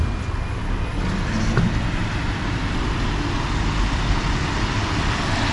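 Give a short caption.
Road traffic going by.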